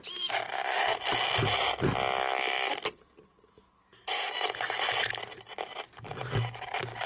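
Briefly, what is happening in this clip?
Spirit box sweeping through radio channels: choppy bursts of static mixed with broken snatches of broadcast sound.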